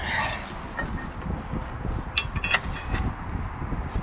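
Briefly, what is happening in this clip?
Steel axle shaft and pry bar clinking against the wheel's planetary hub as the shaft's splines are worked into the gears, in scattered sharp metallic clicks and taps over a steady low rumble.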